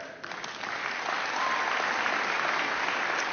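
Large audience applauding, the clapping swelling up about half a second in and then holding steady.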